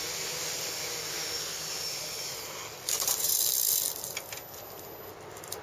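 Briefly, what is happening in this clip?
Small tricopter's electric motors and propellers spinning up and running, a high whine that wavers with the throttle while it hovers low.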